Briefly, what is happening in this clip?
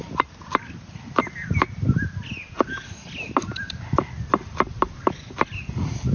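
Large kitchen knife chopping chillies and shallots on a thick wooden chopping block.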